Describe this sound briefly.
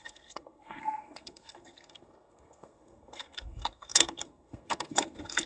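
Ratchet handle clicking as it works a spark plug loose through an extension and socket.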